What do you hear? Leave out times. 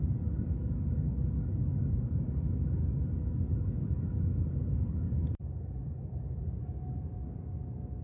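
Steady rumble of the Shanghai Maglev train heard inside the passenger cabin while it travels at speed.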